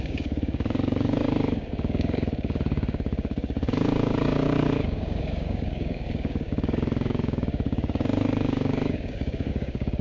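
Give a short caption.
Dirt bike engine running as it is ridden off-road, revs rising and falling with the throttle.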